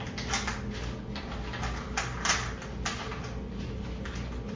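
Scattered light clicks and knocks of a rifle's retractable stock and one-point sling hardware being handled, about eight in the first three and a half seconds, over a faint low hum.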